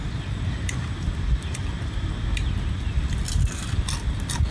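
Small cooked crabs being cracked and picked apart by hand while being eaten: a few sharp crackles and clicks of shell scattered through, with soft chewing.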